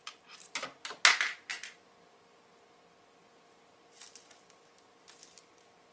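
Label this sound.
cat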